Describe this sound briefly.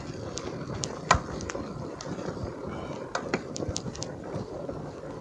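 Mountain bike riding over a wet, rutted dirt road: steady tyre rumble on the mud with scattered clicks and knocks from the bike rattling over bumps.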